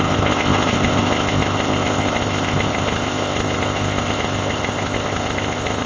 Sound effects > Vehicles
bluehdi idle2
2022 Peugeot 1.5 BlueHDI diesel engine idling (cold). Recorded near the right wheel arch. Recorded with my phone using Dolby On